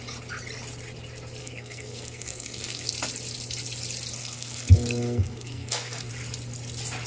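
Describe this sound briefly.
Panasonic top-load washing machine filling: water pours steadily into the tub onto the wet load.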